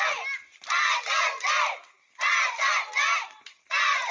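Children's voices chanting or cheering in short rhythmic phrases, repeated about every second and a half.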